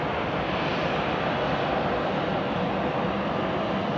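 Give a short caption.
A Boeing 777's twin GE90 turbofans at takeoff thrust. The engine noise is loud and steady as the jet rolls down the runway, lifts off and climbs away.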